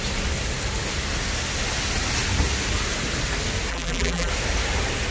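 Heavy downpour of rain mixed with hail, a steady even hiss.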